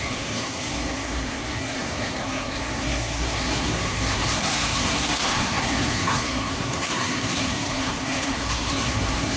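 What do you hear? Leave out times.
Cleaver scraping and tapping against a wooden chopping board as food is peeled and cut: scattered sharp knocks.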